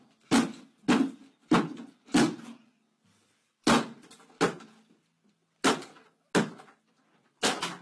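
A man stamping hard with his foot on an object on the floor: about a dozen sharp, heavy thuds in quick runs with short pauses between them.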